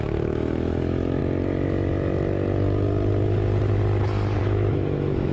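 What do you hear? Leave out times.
Mini bike engine running under throttle, revving up and easing off several times as it is ridden.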